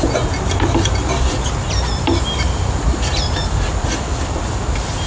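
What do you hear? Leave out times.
A few light clicks and taps of the kerosene heater's metal wick-and-burner assembly as it is handled and seated onto the tank. Faint high chirps come and go over a steady outdoor background.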